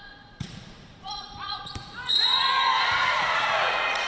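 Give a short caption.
Volleyball rally sounds in a large gym: players' shouts and calls, with sharp thuds of the ball being hit and bouncing on the hardwood floor.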